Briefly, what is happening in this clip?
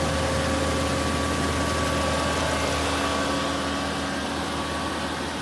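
Iseki HJ6135 six-row rice combine harvester running under load as it cuts rice: a steady diesel engine drone with a few whining tones from the machine.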